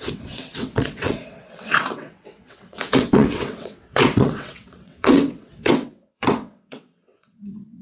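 Thick slime being kneaded and squeezed by hand, giving an irregular run of wet squishes and sharp clicking pops, falling quiet about two seconds before the end.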